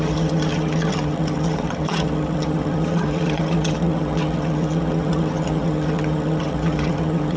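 Light clicks and taps from hands handling ribbons and their cardboard holder on a craft desk, with one sharper click about two seconds in, over a steady low hum.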